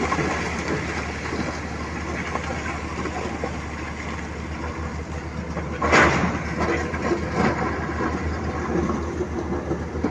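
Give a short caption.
Heavy engine running steadily while a Komatsu hydraulic excavator's bucket digs into and drops broken quarry rock.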